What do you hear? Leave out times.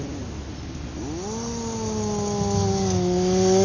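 Polaris Sportsman 800 ATV engine running faintly while plowing snow, its pitch rising and falling again and again as the throttle is opened and eased off.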